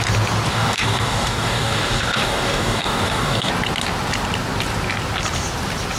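A kitten eating dry kibble from a plastic tub: irregular crunching and sharp clicks, a few louder than the rest.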